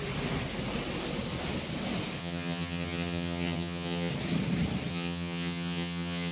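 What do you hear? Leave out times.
Heavy downpour: a steady dense hiss of rain on the road and roof, with water pouring off the eaves. A few low rumbles come and go under it.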